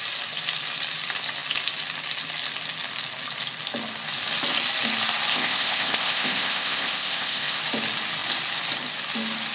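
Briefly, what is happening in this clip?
Sliced red onions and garlic sizzling in hot oil in a wok.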